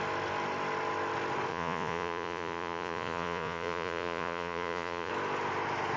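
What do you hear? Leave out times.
Vibrating motor of a homemade compost sifter running steadily, shaking the sifter's screen as compost is poured through.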